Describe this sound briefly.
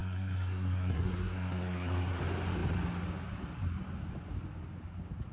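John Deere tractor's diesel engine running as the tractor pulls a loaded straw-bale trailer past.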